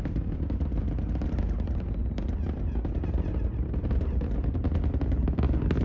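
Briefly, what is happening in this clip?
Falcon Heavy rocket's 27 Merlin engines during ascent, heard from the spectator area: a loud, continuous deep rumble shot through with dense, rapid crackling.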